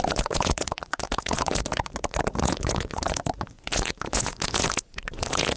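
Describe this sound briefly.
Silicone bristle ear-cleaning brushes rubbed and twisted against the mesh grilles of a stereo microphone's two capsules, giving a close, dense scratchy crackle. It comes in slow strokes with short pauses between them.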